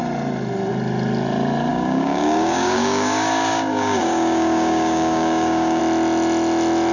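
American muscle car doing a burnout, its engine held at high revs with the rear tyres spinning on the pavement. The revs sag about half a second in, climb back over the next few seconds, then hold steady at a higher pitch for the last three seconds. The engine note is low and rumbly.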